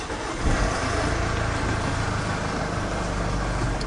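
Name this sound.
car engine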